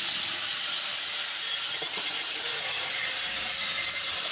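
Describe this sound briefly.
Hand-held angle grinder grinding a chrome-plated steel motorcycle exhaust header pipe: a loud, steady, harsh grinding.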